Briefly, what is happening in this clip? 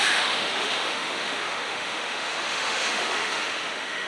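A wave breaking on a beach.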